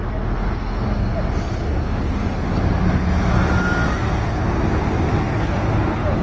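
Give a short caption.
Steady low rumble of road traffic, with faint murmured voices under it.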